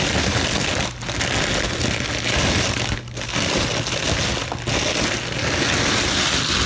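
Packaging of a pop-it fidget toy crinkling and rustling as it is handled and opened, with brief pauses about one and three seconds in.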